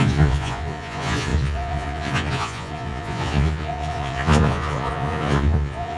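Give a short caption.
GE Hydrowave top-load washer (GTAP1000MWW) agitating a load of towels in warm water.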